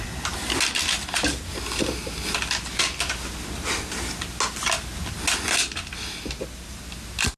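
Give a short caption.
Scattered clicks, scrapes and rustling of things being handled close to the microphone.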